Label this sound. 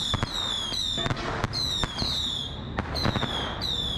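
firecracker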